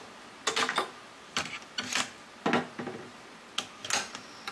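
Nakamichi LX-5 cassette deck being handled: a string of about eight sharp mechanical clicks and clunks, irregularly spaced, from its transport buttons and cassette door as playback is stopped and the tape is taken out.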